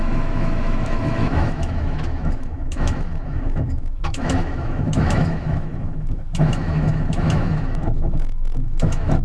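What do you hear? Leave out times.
Boat engine running as the throttle is worked and the boat gets under way.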